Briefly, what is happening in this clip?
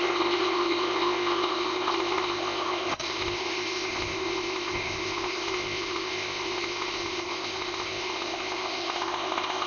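Electric mixer running steadily, its two beaters whipping thick chocolate cake batter, with a constant motor hum.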